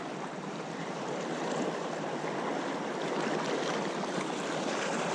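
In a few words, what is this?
waves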